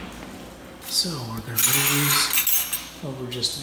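Metal kitchenware clinking as it is handled, with a few sharp clinks in the middle, the loudest about two seconds in. A low voice is heard under it.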